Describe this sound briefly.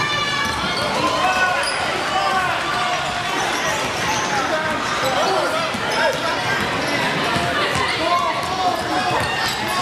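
Basketball being dribbled on a hardwood gym floor during a youth game, with steady overlapping voices of players, coaches and spectators.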